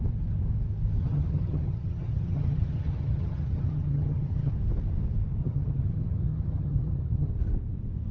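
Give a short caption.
Motorcycle engine running steadily while being ridden, with wind noise on the microphone.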